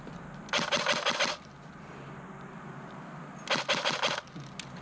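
Airsoft rifle firing two short full-auto bursts of about six or seven shots each, the first about a second in and the second near four seconds in, with a single faint click shortly before the end.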